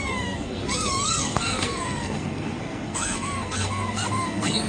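Squeaks of a rubber-duck squeaky toy played through a laptop's small speaker: a string of high-pitched squeaks that glide up and down, a few longer falling ones first, then several short quick ones and one very high squeak near the end.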